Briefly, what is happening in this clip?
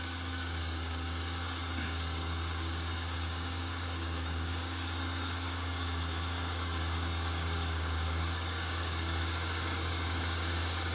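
John Deere 6210R tractor's six-cylinder diesel engine running steadily under load as it pulls a mounted plough through the soil, with a high whine over the engine note.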